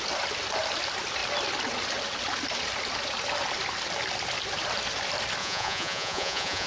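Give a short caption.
Water of a small rocky creek trickling and running over rocks, a steady even rush.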